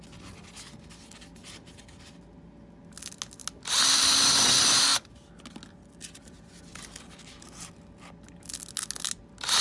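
Power drill boring through a paper-wrapped cardboard roll: one run of about a second, about four seconds in, and a second starting near the end. Faint clicks and rustles between the two.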